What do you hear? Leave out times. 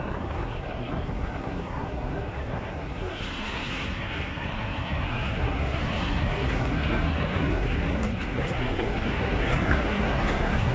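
Wind and choppy sea rushing past a small sailboat under way in a strong breeze.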